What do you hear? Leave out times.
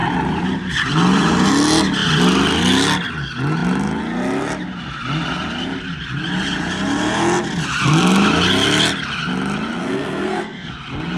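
Pickup trucks spinning donuts on asphalt: engines revving up and falling back again and again, with tyres screeching in a cloud of tyre smoke.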